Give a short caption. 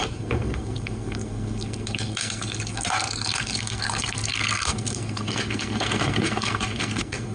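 Creamer poured from a carton into a plastic cup of iced coffee, with scattered clicks and knocks as the cup is handled.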